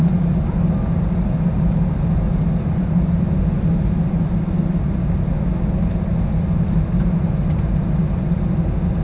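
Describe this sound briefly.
Steady cabin noise inside an Airbus A320-211 taxiing slowly to the gate, heard from a window seat behind the wing: its CFM56 jet engines running at taxi idle with an even low hum.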